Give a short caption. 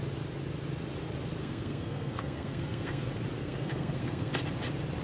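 A steady low engine hum, like a motor vehicle running nearby, with scattered short clicks and rustles over it.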